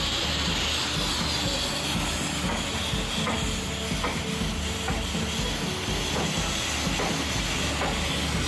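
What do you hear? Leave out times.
Abrasive grit blaster running: compressed air and grit blasting from the nozzle against steel pipe in a loud, steady hiss.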